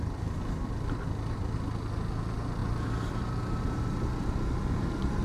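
Yamaha FZS V3 motorcycle's 149 cc single-cylinder engine running steadily as the bike rolls downhill, with a steady low rumble of wind and road noise.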